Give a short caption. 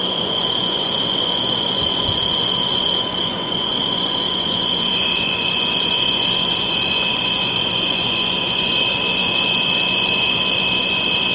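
Night chorus of crickets and other insects.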